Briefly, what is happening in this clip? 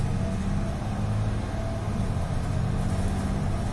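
Mercedes-Benz Citaro city bus heard from inside the cabin while driving.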